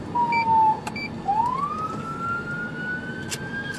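A police patrol car's own siren in wail mode, heard from inside the car over engine and road noise. A short falling tone comes first, then about a second and a half in the wail rises in pitch, quickly at first and then slowly, until near the end.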